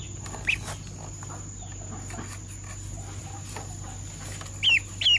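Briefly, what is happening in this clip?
Ducklings peeping.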